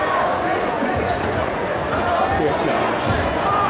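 Sneakers stomping and thudding on a hardwood gym floor as players try to burst balloons underfoot, with a crowd shouting over it.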